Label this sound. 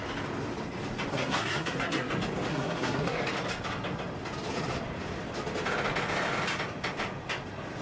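freight train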